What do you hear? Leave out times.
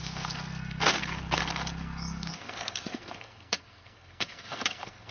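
Cabbage heads being cut from their stalks with a large knife: a run of sharp cracks and snaps as the blade goes through the stems and crisp leaves.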